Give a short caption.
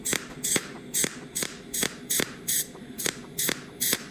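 Cold welding machine firing pulsed spot welds one after another around the rim of a nut head.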